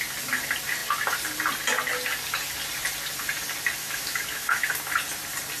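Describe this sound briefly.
Hot oil bubbling and crackling in a non-stick frying pan with strips of food frying, the crackle made of many small irregular pops, with light taps and scrapes of a fork and slotted spoon lifting pieces out. A steady low hum runs underneath.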